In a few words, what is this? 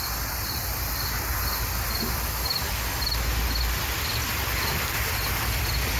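insect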